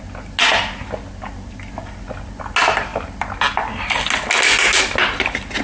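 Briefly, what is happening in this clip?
A man chewing a chicken wing, with scattered short crunching and wet mouth sounds over a low background hum.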